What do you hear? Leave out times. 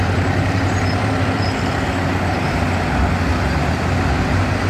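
Diesel engine of a Priestman VC20 long-reach excavator running steadily, with a constant low drone.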